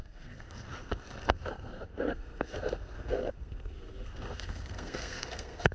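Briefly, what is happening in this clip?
Muffled water movement and low rumble heard through a GoPro's waterproof housing held underwater, with scattered sharp clicks and knocks.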